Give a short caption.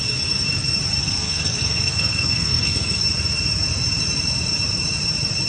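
A steady high-pitched whine that does not change, with a low rumble underneath and a few faint short squeaks here and there.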